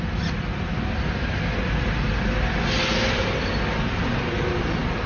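Steady city street traffic noise, with a short hiss about three seconds in.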